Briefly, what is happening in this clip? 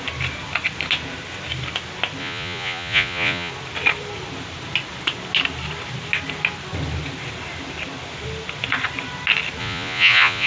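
Irregular light metallic clicks and taps as the small steel parts of a car tie rod end (ball stud, ring, pin) are handled and fitted by hand, a few sharper clicks standing out.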